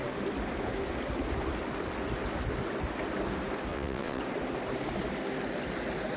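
Shallow mountain stream rushing over rocks, a steady rush of water.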